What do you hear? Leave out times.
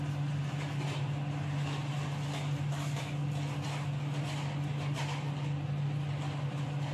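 Sauce bubbling at a simmer in a nonstick frying pan, stirred with a plastic spatula, under a steady low machine hum from a kitchen appliance.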